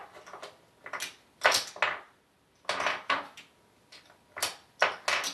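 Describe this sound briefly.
Casino chips clicking together as a stack is handled in the craps table's chip rail, in irregular clusters of sharp clicks, some in quick runs.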